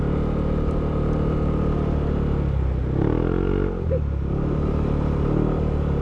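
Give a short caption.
Motorcycle engine running under way, its note climbing again and again as the bike pulls through the gears.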